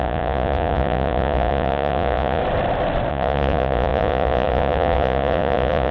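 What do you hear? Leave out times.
Motorcycle engine and road noise heard from the bike itself while riding at steady road speed: a loud, unbroken drone.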